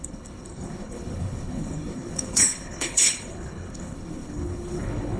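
A slotted metal spoon clinking against the metal pan, three sharp clinks close together about two and a half seconds in, with quiet stirring before them.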